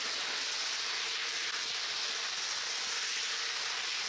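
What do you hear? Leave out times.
Onboard sound of a camera wagon rolling along model railway track: a steady rushing wheel-and-rail noise with a constant hum underneath and a few faint clicks.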